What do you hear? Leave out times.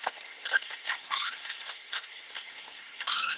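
Baby chicks peeping in short bursts.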